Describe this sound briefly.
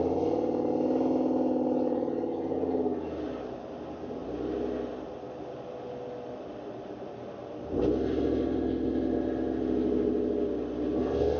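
A 6.2L LS3 V8 with a hot cam, fitted in a Humvee, heard from inside the cab while driving. The engine note rises and falls several times under throttle.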